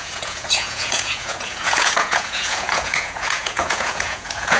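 Small cardboard toy-parts box being opened and handled: irregular crackling, rustling and tearing of thin card and paper, louder about two seconds in and again near the end.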